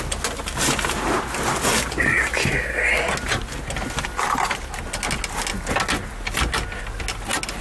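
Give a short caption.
Wire radio removal keys clicking and scraping as they are pushed into the release holes of a Ford F-150's factory radio and worked to free its retaining clips: an irregular run of small metallic clicks and rattles.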